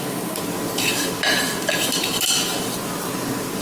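Wooden pilón (mortar) being knocked and scraped over a plastic bowl as mashed garlic is emptied out of it: a few light, sharp knocks, the loudest about one and a half and two and a half seconds in.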